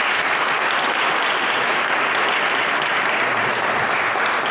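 A roomful of people applauding: steady, dense clapping that eases off slightly near the end.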